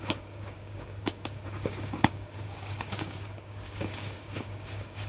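Bubble wrap and a cardboard box being handled: scattered soft crinkles and small sharp clicks, the sharpest a little over two seconds in, over a steady low hum.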